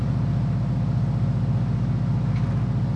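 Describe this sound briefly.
Aluminium sailing catamaran's engine running steadily under motor: an even low hum with a fast regular pulse.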